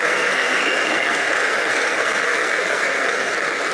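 A large audience applauding, a steady wash of clapping that eases slightly near the end.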